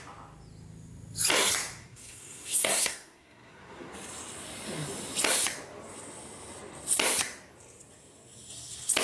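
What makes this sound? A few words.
spray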